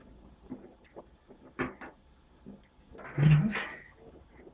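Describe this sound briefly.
Irregular light taps and knocks of a hand hammer and tools on galvanized steel sheet flashing: a dozen or so short strikes at uneven intervals.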